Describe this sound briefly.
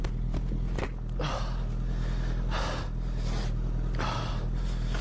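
Honda CBR sportbike engine idling steadily.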